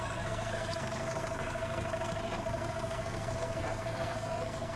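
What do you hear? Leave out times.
Motorboat engine running at a steady speed, an even drone with a constant whine over a low hum.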